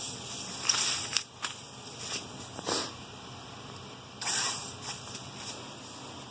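Soft rustling and scuffling of a kitten and a hand on fabric as they wrestle and the kitten moves about, in short bursts about one, three and four and a half seconds in, over a faint steady low hum.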